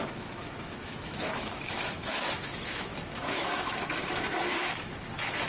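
Soft crinkling and rustling of plastic packaging while small plastic cart parts are handled, with one sharp click about two and a half seconds in.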